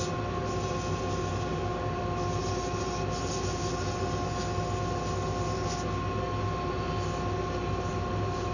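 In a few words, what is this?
wood lathe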